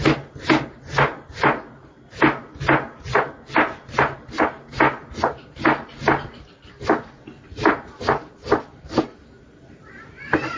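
Kitchen knife slicing a peeled cucumber into rounds on a white plastic cutting board: a steady run of about twenty crisp chops, roughly two a second, each a knock of the blade through the cucumber onto the board. The chopping stops near the end.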